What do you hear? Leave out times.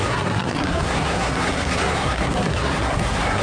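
Steady wind rush buffeting the microphone on a sport motorcycle at highway speed, mixed with the bike's engine and road noise.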